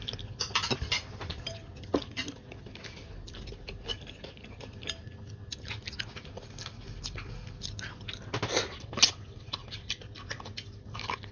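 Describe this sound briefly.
Close-miked eating sounds: chewing and biting on food, with small clicks of chopsticks and a spoon against the bowls.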